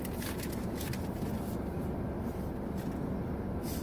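Steady low rumble of a car cabin, with a few short crackles near the start and one near the end.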